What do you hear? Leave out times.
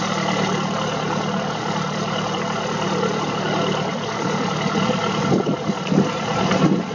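A river cruiser's inboard engine running steadily at low speed: a constant low hum.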